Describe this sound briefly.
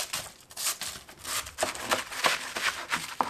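Kitchen knife cutting through napa cabbage.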